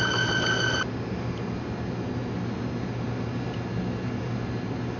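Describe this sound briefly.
Norton engine turning on an electric-motor-driven spintron test rig, giving a steady high whine over a low hum.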